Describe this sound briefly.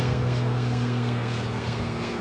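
Propeller aircraft engine drone passing over.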